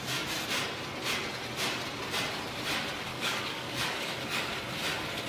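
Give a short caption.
Peanut roasting line running: a steady rush of raw peanuts pouring into the feed hopper and being conveyed.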